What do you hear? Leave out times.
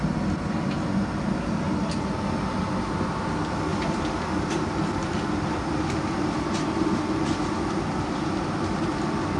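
Steady cabin hum of a parked Boeing 727 during boarding, a low rumble with a faint steady high tone, with scattered sharp clicks and knocks from overhead bins and seats and faint passenger chatter.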